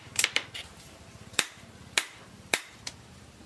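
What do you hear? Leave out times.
Hand hammer striking a red-hot steel bar on a steel post anvil.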